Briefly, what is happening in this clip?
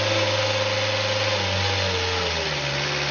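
Zero-turn mower's diesel engine running steadily at full throttle while the mower drives.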